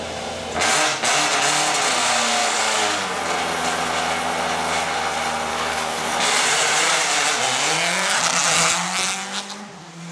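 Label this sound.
rally car engine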